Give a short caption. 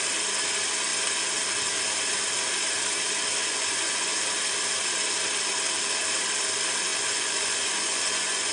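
Electric stand mixer running steadily, its motor humming as the beater works cake batter in a stainless steel bowl.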